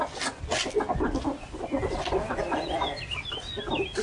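Domestic chickens, hens and a rooster, clucking in a run of short calls, with brief sharp clicking sounds among them.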